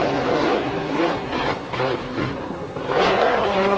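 Winged 410 sprint car V8 engines on the dirt track just after the checkered flag, the pitch dipping as the throttle comes off, then rising again about three seconds in.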